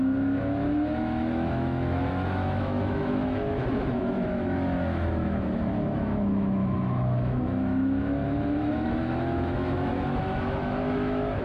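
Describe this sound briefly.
Race truck's engine heard from inside the cab, running hard under load. It repeatedly climbs in pitch on the throttle down each straight and drops off as the driver lifts for each turn of the short oval.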